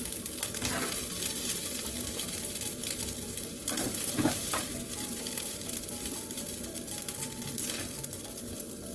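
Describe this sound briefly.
Fried rice sizzling in a stainless steel frying pan while a spatula scrapes and scoops it out.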